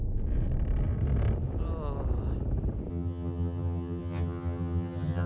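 Ford SUV tyres rolling over the timber planks of an old wooden bridge deck, a loud steady low rumble with a few sharp ticks near the end.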